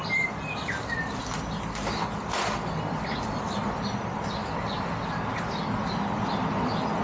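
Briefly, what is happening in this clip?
Small birds chirping on and off over a steady low hum.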